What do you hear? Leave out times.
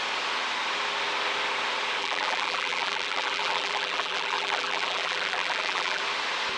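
Single-engine Jodel DR1050 light aircraft's piston engine at full take-off power, heard inside the cockpit as it runs along a grass strip and lifts into the climb.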